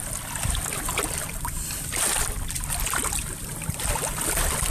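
Sea water lapping and splashing against the hull of a small outrigger fishing boat, with a steady low rumble of wind on the microphone and a few faint knocks; the water swells up briefly about two seconds in.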